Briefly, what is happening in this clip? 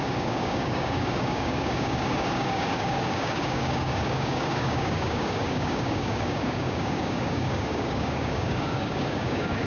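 EF65 electric locomotive hauling a rake of 12-series passenger coaches, approaching and rolling past as it arrives at a station.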